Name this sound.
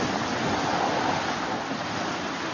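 wind and water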